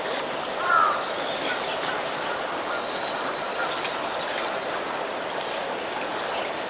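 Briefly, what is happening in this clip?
Common kingfisher's shrill, high piping calls.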